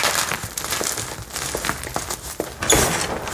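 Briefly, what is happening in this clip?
Crunchy dye blocks crushed in bare hands: irregular sharp cracks as chunks snap, between gritty crumbling of fragments and powder.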